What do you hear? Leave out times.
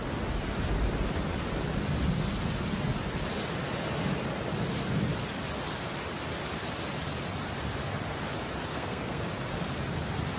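Heavy rain falling steadily.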